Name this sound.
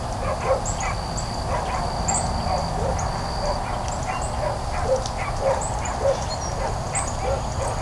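animal calls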